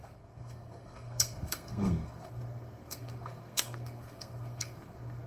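A person chewing food with irregular wet mouth clicks and lip smacks, and a short hummed "mm" about two seconds in.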